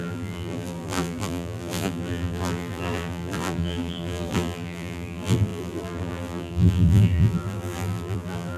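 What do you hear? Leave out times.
Foil-faced rubber-sponge sound-deadening sheet crinkling as it is handled and pressed by hand onto a car's bare steel roof panel. Irregular taps and clicks run throughout.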